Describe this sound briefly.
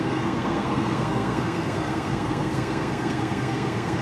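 Semi-truck diesel engine idling steadily with an even, low hum.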